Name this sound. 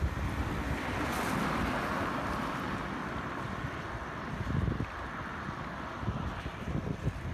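wind noise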